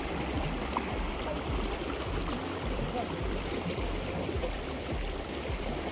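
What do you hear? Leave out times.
Shallow rocky stream flowing over stones, a steady rush and burble of water running through small riffles.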